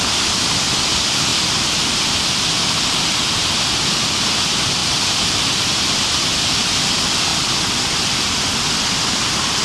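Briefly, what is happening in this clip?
Whitewater of a river rushing below a weir: a steady, unbroken rush of water.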